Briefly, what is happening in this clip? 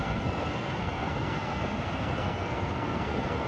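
A passenger train comes in and passes close by.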